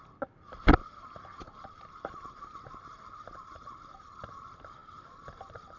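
Steady hum of a fishing boat with water sloshing, broken by one loud sharp knock about half a second in and scattered lighter clicks and taps.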